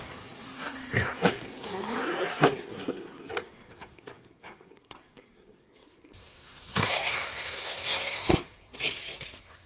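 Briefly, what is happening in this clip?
Radio-controlled monster trucks' motors whining, rising and falling in pitch as they accelerate and slow, with several sharp knocks in between.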